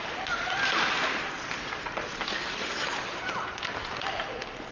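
Ice hockey play in a rink: a steady scraping hiss of skates on the ice, broken by several sharp clacks of sticks, puck and boards.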